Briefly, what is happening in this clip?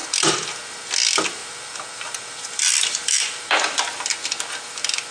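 Hand ratchet clicking in short irregular runs, with light metal clinks, as a 19 mm cut-out socket turns the nuts of the injector fuel lines loose.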